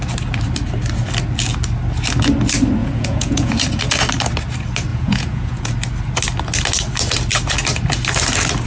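Hands opening a sealed photocard packet: light crinkling of the plastic wrap and short clicks and ticks of card and packaging being handled, busiest in the second half.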